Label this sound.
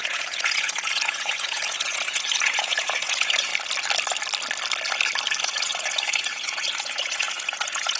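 creek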